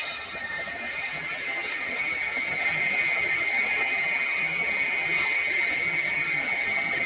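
Homemade firewood circular saw running, its spinning blade giving a steady high whine, with brief rasping noise at the start and near the end as wood is fed through the blade.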